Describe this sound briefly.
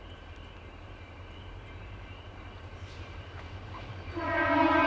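Freight train's lead diesel locomotive sounding a Nathan M3 three-chime air horn in the grade-crossing pattern: two long blasts, a short one and a long one. The horn is badly in need of re-voicing.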